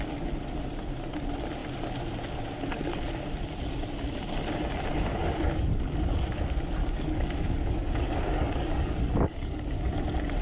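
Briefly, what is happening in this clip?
Mountain bike rolling fast downhill on a loose dirt track: steady tyre rumble and gravel crunch with scattered rattling clicks from the bike, and wind buffeting the microphone.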